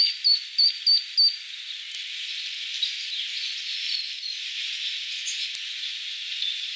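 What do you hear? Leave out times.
Small wild birds calling around the water.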